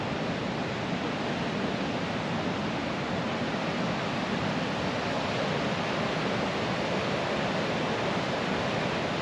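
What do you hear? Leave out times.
Rapids of the Niagara River above the falls, rushing steadily.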